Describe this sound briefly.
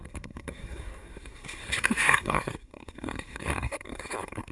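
Close handling noise from an action camera being moved about: rubbing and scraping against the mic, with irregular knocks.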